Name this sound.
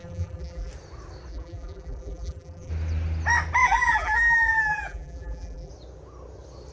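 rooster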